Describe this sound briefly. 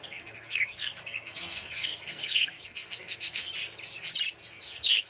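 A flock of budgerigars chattering: many short chirps and warbles overlapping without a break.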